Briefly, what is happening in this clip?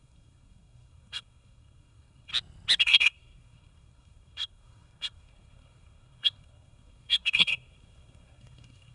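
Sooty-headed bulbul singing in a loud, full-voiced way: short bright whistled notes come scattered through.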